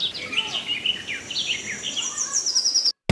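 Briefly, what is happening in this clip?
Birds chirping.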